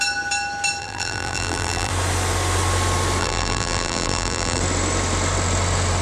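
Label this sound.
train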